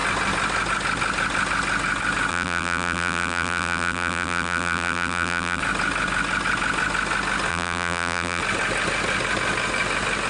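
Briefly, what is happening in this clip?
Ford F-250 Super Duty's 6.4-litre Power Stroke V8 turbo diesel idling steadily.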